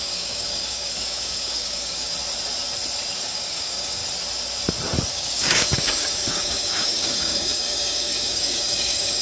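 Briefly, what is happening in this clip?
A steady high hiss.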